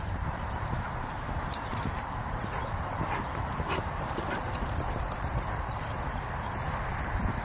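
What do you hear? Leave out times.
Horse's hoofbeats on arena sand at a canter.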